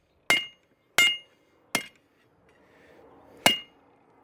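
Hand hammer striking a red-hot round steel bar on an anvil: five blows, each with a short bright ring, with a pause of over a second before the fourth. The end of the bar is being forged round.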